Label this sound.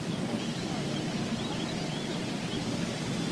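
birds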